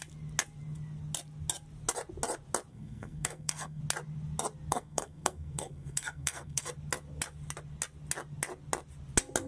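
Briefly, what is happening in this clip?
Metal spatula scraping and clacking against a metal wok as chopped Chinese cabbage is stir-fried.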